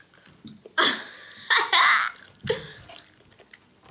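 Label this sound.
chewing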